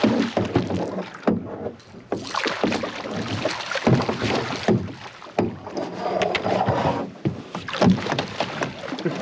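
Hooked striped bass thrashing and splashing at the water's surface beside the boat in repeated bursts, with scattered sharp knocks.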